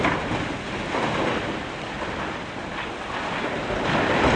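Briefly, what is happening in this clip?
Blasted rock pouring and tumbling out of a Volvo L260H wheel loader's side-dump bucket into a dump trailer, a heavy rumble of stones with the loader's engine running underneath.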